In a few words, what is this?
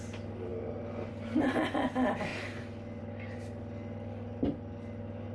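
rolling pin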